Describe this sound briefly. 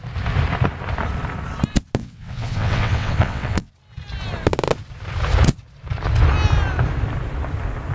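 Fireworks display heard close to the launch batteries.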